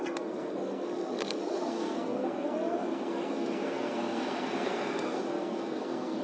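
Street traffic: a vehicle engine running with a steady hum, its note rising briefly about one and a half to two and a half seconds in, with a few sharp clicks near the start.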